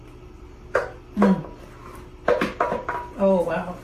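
A few sharp clinks of a spatula against a stainless steel stand-mixer bowl as thick cake batter is scooped out, mixed with two short bits of a voice.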